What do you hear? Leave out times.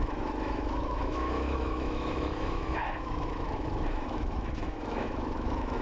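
Dirt bike engine running steadily under way, with low rumble from wind on the microphone.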